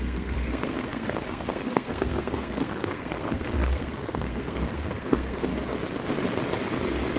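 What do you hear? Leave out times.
Very heavy rain pouring down steadily, with irregular low thumps now and then.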